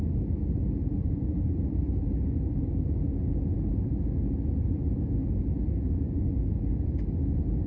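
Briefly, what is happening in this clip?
Steady cabin noise of an Airbus A320 in flight: a loud, even rumble of the jet engines and airflow over the wing, with a faint low hum in it.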